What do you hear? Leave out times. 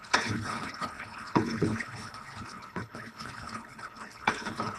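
Wooden spoon stirring lamb pieces in a simmering honey-and-sugar sauce in a stainless-steel pot: steady bubbling and sizzling, with a handful of sharp knocks as the spoon hits the pot. The stirring keeps the sweet sauce from sticking to the bottom.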